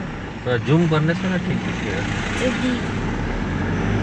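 Car moving slowly, heard from inside the cabin as a steady low running noise, with a person's voice speaking briefly about a second in.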